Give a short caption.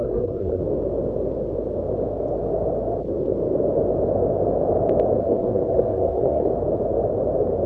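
Wind blowing steadily in the mountains: a deep, even rushing that swells and eases a little in strength.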